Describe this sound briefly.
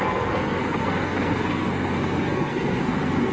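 A CH-53E Super Stallion heavy-lift helicopter's rotors and turbines running, a loud, steady throbbing roar as it flies low, lands in its own rotor-wash dust and sits with rotors turning.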